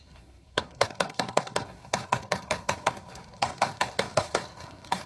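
Budget automatic chicken coop door opener's gear clicking sharply against the sliding door's slotted strip as it lifts the door. The clicks come about five or six a second, in four bursts with short breaks. It is the sign of a gear that barely engages the door.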